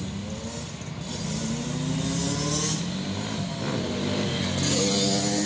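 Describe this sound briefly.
Small 150cc motorcycle engines revving up and down as the bikes lap a tight track. The pitch rises and falls over and over as they accelerate out of the corners and close off for the next, and grows louder as a bike passes close.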